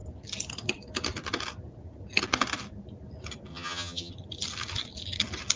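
A person chewing a mouthful of food, a run of faint, irregular short crunches.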